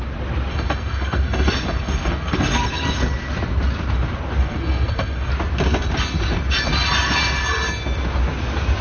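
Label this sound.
train wheels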